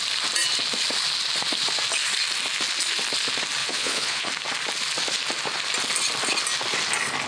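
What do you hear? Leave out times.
Raw chicken thighs sizzling in a frying pan over a wood campfire.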